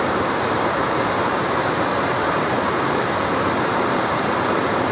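A waterfall cascading over rocks: a steady, unchanging rush of falling water.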